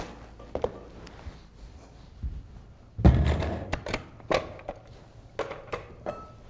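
A plastic sugar canister being taken down from a wire shelf and set on the counter with a dull thud about three seconds in, then its lid being worked open with small clicks and knocks.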